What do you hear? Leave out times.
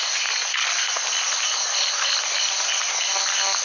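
Crickets chirping steadily.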